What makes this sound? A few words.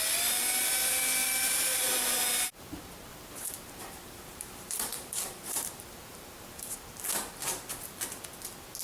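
drill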